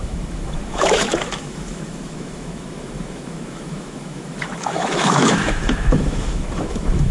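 Water splashing and sloshing beside a fishing kayak, with a short splash about half a second in and a louder splash and rustle about four and a half seconds in. A few light clicks of gear being handled follow.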